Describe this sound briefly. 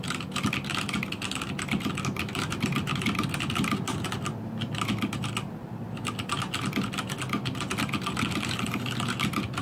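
Fast touch-typing on a WASD 87-key mechanical keyboard with Cherry MX Clear switches fitted with blue O-rings that soften the bottom-out. A dense, continuous run of keystroke clacks with a few brief pauses.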